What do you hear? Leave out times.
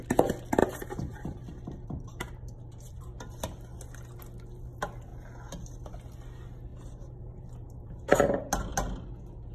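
Metal spoon clinking and scraping against a stainless steel pot as soaked rice is spooned into boiling broth and stirred.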